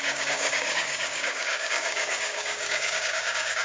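Wax crayon rubbed lightly across paper in quick, even back-and-forth strokes, a faint dry scratching as a drawing is coloured in.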